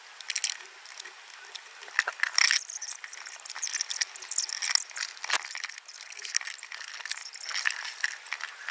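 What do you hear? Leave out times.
Kitchen clatter as groceries are put away: many small clinks and knocks of glass, crockery and packaging.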